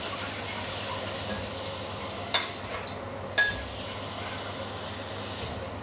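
A steady hiss that starts abruptly and stops abruptly shortly before the end, with two sharp clinks about a second apart in the middle.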